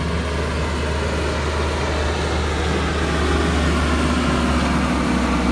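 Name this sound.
skid steer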